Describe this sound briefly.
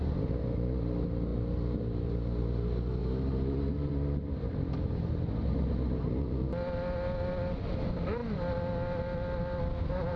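Yamaha XJ6 inline-four motorcycle engine under way, heard from the rider's seat, its pitch climbing and dropping several times as the rider accelerates and shifts gears.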